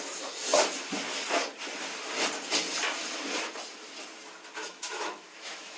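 Knocks, bumps and scraping as a person clambers up into a small cupboard, her body and flip-flops rubbing and knocking against its walls and edge. The loudest knock comes about half a second in.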